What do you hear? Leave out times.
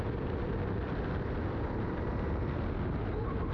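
Sodi racing kart engine running hard on track, heard from the driver's position over a dense rush of wind and road noise. The engine note drifts up and down with the throttle through the corners.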